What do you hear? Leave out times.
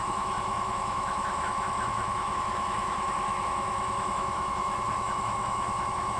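Steam locomotive working in the distance, its rhythmic exhaust heard under a steady high whine, with a few sharp clicks.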